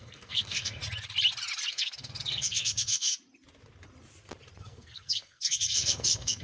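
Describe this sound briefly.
Budgerigars chattering in loud bursts of rapid, high chirping, with short quieter pauses between bursts.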